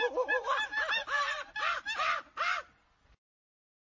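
Monkey chattering: a rapid run of rising-and-falling calls, about five a second, growing harsher before stopping about three seconds in.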